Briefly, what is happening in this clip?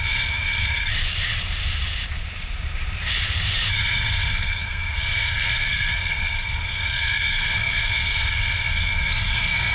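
Wind rushing over an action camera's microphone in paraglider flight: a steady low rumble with a hiss that swells and fades.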